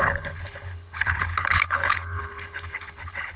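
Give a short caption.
Paintball marker firing sharp single pops and short quick runs of shots, heard close up from a camera mounted on the marker, over a steady low rumble and rustling from handling the gun.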